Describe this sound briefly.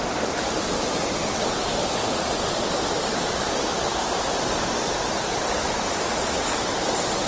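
Steady rushing of a small trout stream's water running over rocks.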